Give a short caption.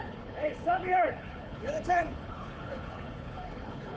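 Several short, high-pitched shouted calls on a soccer field, too far off to make out, over steady outdoor background noise.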